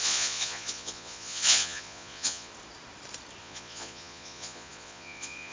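Lumps of charcoal rustling and clinking as handfuls are dropped into the top of a small clay furnace. There is a louder clatter about one and a half seconds in, and scattered light clicks after it.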